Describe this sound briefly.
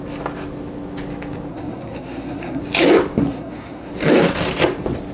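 Cardboard Priority Mail shipping box being torn open.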